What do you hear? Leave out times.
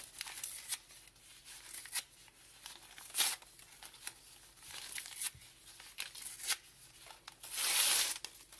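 Grey paper being torn by hand into small scraps: a steady run of short rips.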